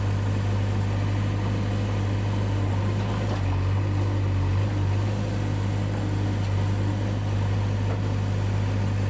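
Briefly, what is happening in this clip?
A motor engine idling steadily, a low, unchanging drone with no revving.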